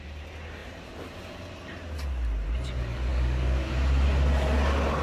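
A car passing on the street, its engine and tyre noise growing steadily louder and loudest near the end.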